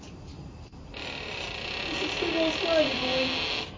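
A woman's voice calling out, starting about a second in, over a steady high hiss.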